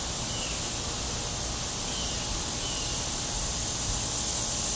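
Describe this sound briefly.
Outdoor insect chorus.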